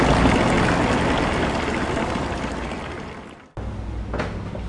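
Water pouring from a stone fountain spout into its basin, a steady splashing that fades out over about three and a half seconds. After it stops, a single light knock, like a step on a wooden stair.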